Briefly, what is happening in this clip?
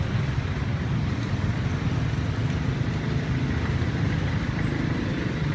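Street traffic: a steady low engine rumble from passing vehicles.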